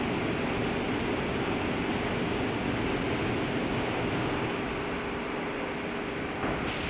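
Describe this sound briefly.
WashTec SoftCare 2 Pro rollover car wash in its brush-wash stage. The rotating brushes scrub the car under a steady spray of water, with the machine's motors and pumps humming beneath.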